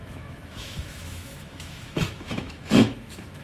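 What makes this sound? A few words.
kitten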